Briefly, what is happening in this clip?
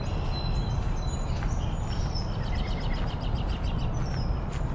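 Outdoor ambience.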